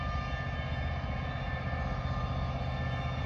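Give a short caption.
Norfolk Southern diesel locomotive hauling a train of coal hoppers at a crawl: a steady low engine drone with several steady higher tones over it.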